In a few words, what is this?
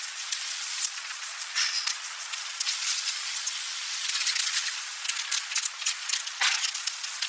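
crackling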